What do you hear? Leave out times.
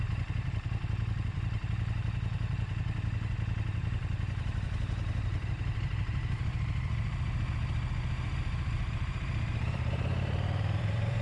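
A vehicle's engine running while it drives downhill.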